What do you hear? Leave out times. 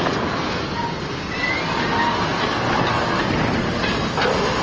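Freight train of container flat wagons rolling past, the steel wheels rumbling and clattering over the rails.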